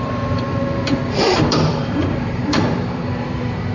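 Phone-recycling kiosk running a device evaluation: a steady machine hum, with a short mechanical whirring scrape and a click about one and a half seconds in and another click near three seconds.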